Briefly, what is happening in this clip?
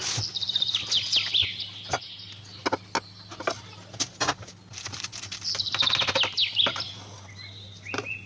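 A songbird singing in bouts of rapid high chirps and trills.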